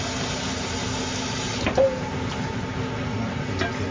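Kitchen tap running water into a metal pan at a stainless-steel sink, shutting off about two seconds in. It is followed by a sharp knock with a short ring, and a lighter click near the end.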